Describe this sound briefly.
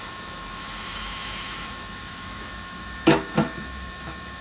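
Hot air rework station blowing with a steady hiss and a thin whine, heating a chip to desolder it from a phone logic board.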